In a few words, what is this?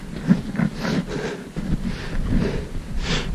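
footsteps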